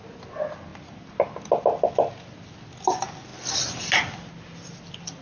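A wooden craft stick tapping and scraping against a small plastic paint cup to get the leftover paint out: a quick run of about six light taps, a single tap, then a short scrape.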